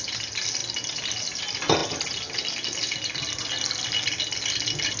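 Cooking oil heating in a kadhai, crackling and sizzling steadily as it comes up to temperature for a tempering of mustard seeds and cumin. One short knock about two seconds in.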